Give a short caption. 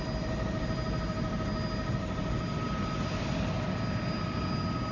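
Helicopter in cruise flight heard from inside the cabin: a steady, loud rotor and engine drone with constant high whines over it.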